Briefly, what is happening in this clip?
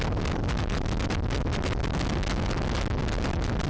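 Steady wind buffeting on the microphone over a motorcycle engine running at cruising speed.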